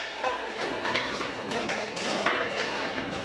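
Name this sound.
stick strikes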